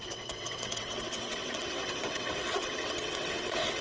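Central Machinery benchtop mini lathe running, its chuck spinning a bolt while a hand file scrapes against the threaded end to chamfer the edge and clean up the threads.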